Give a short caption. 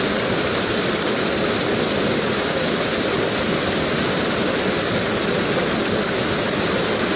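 River water flowing over a waterfall: a loud, steady, unbroken rush of water.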